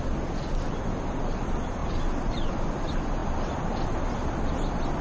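Steady outdoor background hiss with a few faint bird chirps, about halfway through.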